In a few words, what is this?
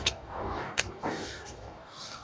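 footsteps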